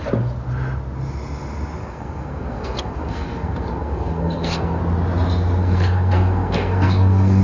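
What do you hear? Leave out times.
Plastic body-filler spreader scraping and working body filler across a disposable mixing board: soft, irregular scrapes and clicks over a low steady hum.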